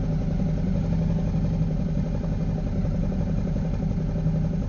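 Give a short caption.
Motorcycle engine idling steadily at close range, with an even, unchanging note.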